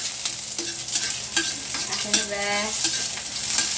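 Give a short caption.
Chopped onion and garlic sizzling in hot oil in an aluminium wok, with a steady hiss, while a spatula stirs and scrapes them around the pan, giving frequent sharp ticks against the metal.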